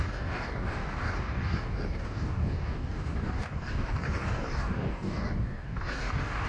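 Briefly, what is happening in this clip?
Wind rushing over the microphone of a rider-mounted action camera as a downhill mountain bike runs fast down a dirt and gravel track. Tyres roll over the loose surface and the bike rattles over bumps, with frequent brief jolts in the noise.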